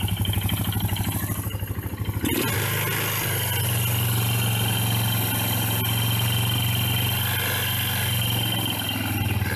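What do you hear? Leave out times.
Air-cooled Yamaha engine idling steadily.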